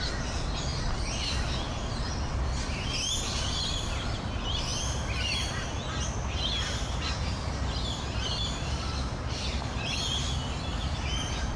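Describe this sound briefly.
Birds chirping and calling over a steady low hum of city background.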